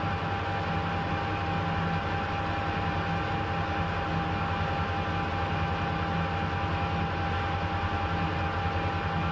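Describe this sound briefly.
Metal lathe running with its chuck spinning.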